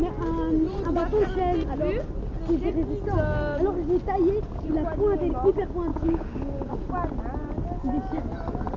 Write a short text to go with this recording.
After a schoolday, the train is arriving in Court-St-Etienne station. It's a "Desiro", a new train, running here since a few monthes. Map location is into a no man's land. That's normal. There's a new platform here (finished in mid-2014.